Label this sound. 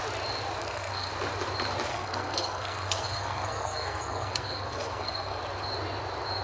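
cricket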